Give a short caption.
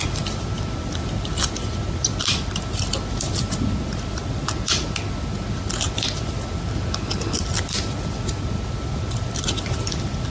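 Scissors snipping at irregular intervals, a scatter of light sharp snips with a few louder ones.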